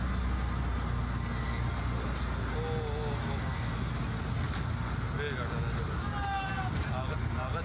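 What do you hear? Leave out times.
Steady low engine drone and road noise from a vehicle travelling at speed on a highway, with a few brief wavering sounds, like voices, now and then.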